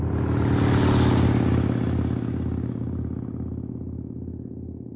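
Harley-Davidson V-twin motorcycle engine running. It swells to its loudest about a second in, then settles into an even, loping idle that slowly fades out.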